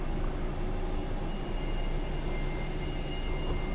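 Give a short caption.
2022 DAF XF 480 lorry's PACCAR MX-13 diesel engine running steadily.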